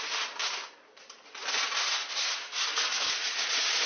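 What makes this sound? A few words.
aluminium foil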